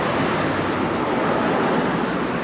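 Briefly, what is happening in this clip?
Cars driving past close by in a steady stream: an even rush of tyre and engine noise.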